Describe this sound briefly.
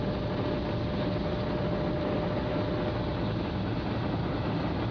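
Cabin noise of a Volkswagen Gol driving on a rain-wet highway: steady tyre hiss and road noise with the engine running under it. A faint steady whine carries through.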